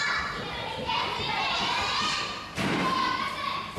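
Children's voices chattering and calling in a large gymnasium hall, with one dull thump about three-quarters of the way through.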